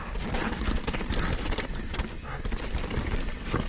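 Mountain bike running down a wet, muddy trail: tyre noise and a dense run of clicks and knocks from the bike rattling over bumps, over a steady low rumble.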